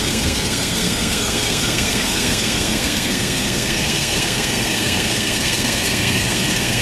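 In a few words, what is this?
water faucet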